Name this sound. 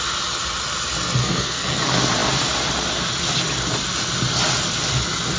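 soapy sponge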